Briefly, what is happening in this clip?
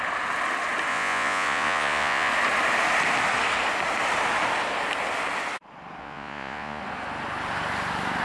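Steady road traffic mixed with the jet noise of an Airbus A330 MRTT's Rolls-Royce Trent 700 engines at taxi power.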